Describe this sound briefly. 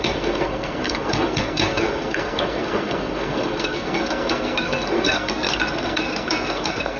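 A hand whisk beating ricotta, milk and egg yolk in a glass bowl: a steady wet churning with clinks of the wires against the glass.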